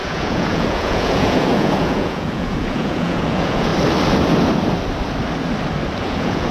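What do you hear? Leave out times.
Small ocean waves washing onto a sandy beach.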